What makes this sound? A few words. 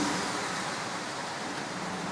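car engine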